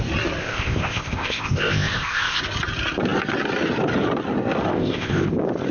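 Cooking noise: irregular clicks and scrapes of utensils over a steady hiss, with the texture changing about two and a half seconds in.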